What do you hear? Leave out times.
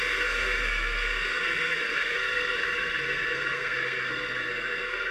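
Fairchild J44 turbojet engine running, a muffled whine with gear and shaft hum carried through the engine's mounting frame. The sound slowly fades, its pitch easing down slightly over the stretch.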